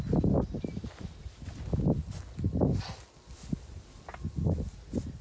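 Footsteps and rustling on dry grass as a person walks up and sits down on a metal stool: a handful of irregular dull thuds. A man's voice starts just before the end.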